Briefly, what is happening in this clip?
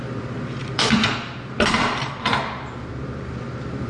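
Heavy steel C-clamps clanking as they are taken off a steel tube and set down on a steel welding table.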